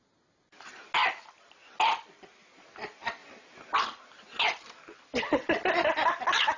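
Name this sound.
dog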